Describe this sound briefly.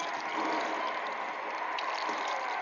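A spoon stirring thick, cheese-coated macaroni in a glass bowl: wet squelching and sloshing over a steady background hiss, with occasional light clicks of the spoon against the bowl.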